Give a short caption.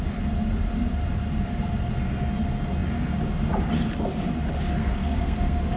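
Approaching electric train: a steady low rumble that grows slowly louder as it nears.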